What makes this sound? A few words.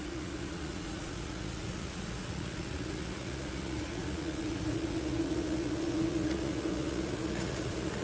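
engine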